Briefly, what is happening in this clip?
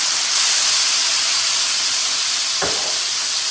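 Chicken sizzling in a Saladmaster stainless steel skillet.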